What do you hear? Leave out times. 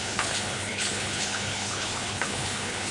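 Carnaroli rice and chopped onion sizzling in olive oil in an aluminium pot, stirred with a wooden spoon that clicks lightly against the pot a few times: the rice is toasting, the first stage of a risotto.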